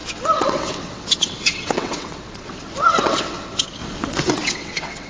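Tennis rally: sharp racket strikes on the ball and ball bounces on the court. Twice a player lets out a short cry on the stroke, rising then falling in pitch.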